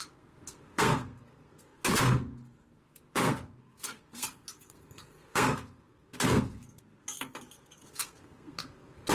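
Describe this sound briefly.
An irregular string of loud gunshots echoing around a shooting range, about a dozen of them, with fainter shots in between. Some are likely .38 Special rounds fired from a Smith & Wesson Model 586 revolver.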